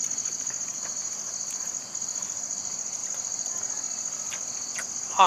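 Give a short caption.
Insects chirring in a steady high-pitched trill.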